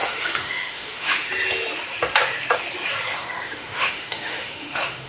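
A spatula stirring chopped vegetables in tomato pasta sauce around a nonstick frying pan, with irregular scrapes and sharp clicks as it knocks against the pan.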